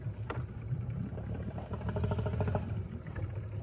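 Motor of a small boat running steadily. There is a short sharp click about half a second in.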